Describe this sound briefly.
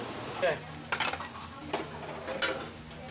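Metal bowls and small soup pots clinking and knocking as they are handled and set on a metal serving tray. A steady hiss runs underneath.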